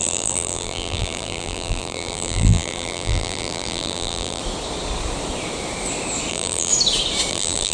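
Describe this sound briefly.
Woodland birdsong.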